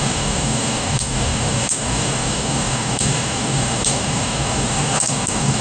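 Small neodymium magnet balls clicking sharply as they snap onto one another while being pulled off and placed by hand. There are seven clicks at irregular intervals, the last three in quick succession about four and a half seconds in.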